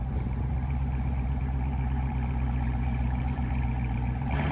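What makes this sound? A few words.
car exhaust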